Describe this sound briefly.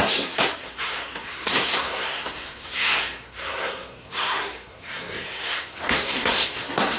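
Heavyweight boxers sparring: padded gloves smacking on gloves and headgear at irregular moments, mixed with short, sharp breaths hissed out with the punches.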